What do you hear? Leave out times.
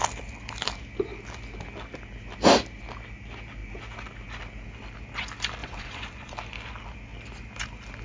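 Close-miked eating: a person chewing and crunching raw leafy vegetables and spoonfuls of spicy stir-fried chicken offal with rice, in irregular crunches and mouth clicks.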